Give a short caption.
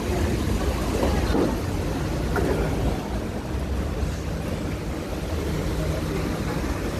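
SMRT C151B metro train drawing to a stop at the platform and standing, a steady low rumble with station noise.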